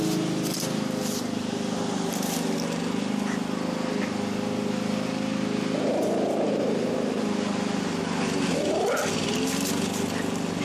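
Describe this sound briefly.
A small dog scratches and paws at gravel under a shed, with scattered short scrapes and clicks, over a steady mechanical hum.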